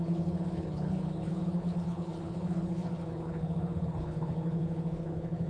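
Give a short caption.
Quadcopter's four brushless motors and propellers humming steadily in flight, the pitch wavering slightly as the throttle shifts.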